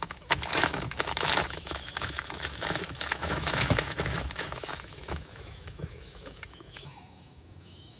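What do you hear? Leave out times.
Forest insects keep up a steady, high-pitched chorus. Over it come irregular rustling, rubbing and knocking from handling wood and materials during shelter-building work.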